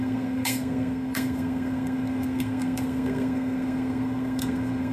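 Torque wrench on an engine bolt giving two sharp clicks about a second in, the sign that it has reached its set torque of 28 newton metres, over a steady low hum.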